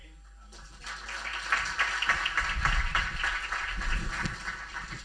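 Audience applauding, starting about half a second in, swelling and then fading away near the end.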